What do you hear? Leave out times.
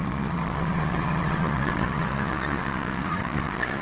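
Ride-on miniature railway train running along the track, heard from an open passenger car.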